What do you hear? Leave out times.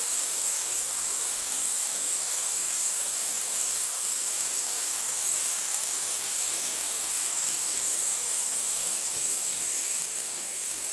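Steady rushing of a tall, narrow waterfall pouring down a rock face.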